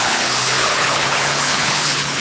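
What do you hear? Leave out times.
Soviet 4x4 off-roader's engine revving hard under load as it churns through deep mud.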